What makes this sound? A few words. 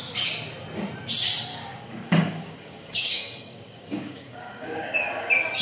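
lovebird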